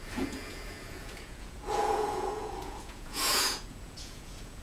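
A man's forced breathing and straining while bending a steel adjustable wrench by hand. There is a sharp breath near the start, then a strained, pitched grunt held for about a second from about one and a half seconds in. A hard hissing breath follows about three seconds in.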